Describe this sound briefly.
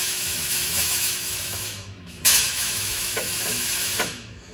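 A steady hiss.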